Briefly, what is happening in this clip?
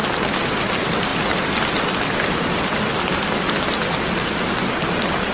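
Steady rain falling, an even hiss with many scattered drop ticks.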